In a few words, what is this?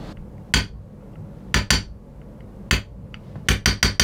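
hammer and chisel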